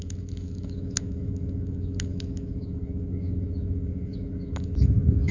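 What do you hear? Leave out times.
Steady low drone of distant engines or machinery, made of several held tones.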